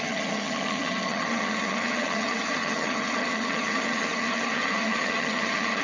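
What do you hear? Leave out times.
Plastic recycling extrusion line running, with the strand pelletiser cutting extruded strands into granules: a steady machine drone with a high whine on top.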